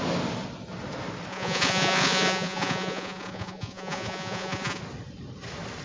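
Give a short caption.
Hurricane wind and driving rain beating on a car, heard from inside the cabin.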